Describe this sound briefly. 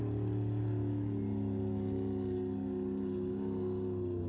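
Pickup truck's engine held at high revs under full throttle during a truck pull.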